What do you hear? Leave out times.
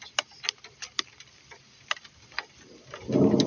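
Raindrops ticking irregularly on a nearby surface.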